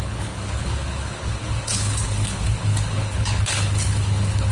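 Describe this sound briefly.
Hands handling a hot-air gun kit, its paper manual, cord, plastic stand and bagged metal nozzles.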